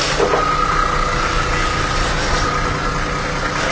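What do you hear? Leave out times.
Forklift engine running steadily with a constant hum while the forklift carries a car on its forks.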